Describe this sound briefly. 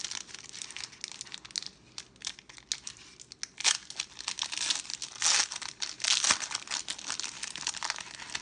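Foil wrapper of a 1992 Pro Set football card pack being torn open and crinkled by hand.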